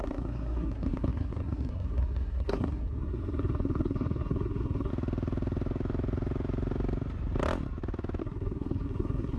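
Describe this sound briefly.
Motorcycle engine running through a Dore aftermarket exhaust (current model) at low speed while the bike is ridden.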